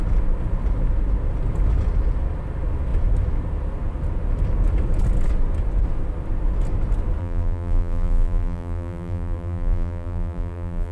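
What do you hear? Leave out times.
Interior cabin noise of a moving Toyota Noah 70-series minivan: a steady low rumble of engine and tyre noise, with a faint steady hum above it.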